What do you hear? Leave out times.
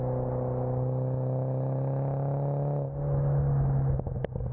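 Mini Cooper S (F56) 2.0-litre turbocharged four-cylinder heard at the tailpipes of an Invidia Q300 cat-back exhaust under hard acceleration, sound muffled by the camera's waterproof case. The revs climb steadily in each gear and drop at each upshift, with short crackles around some of the shifts.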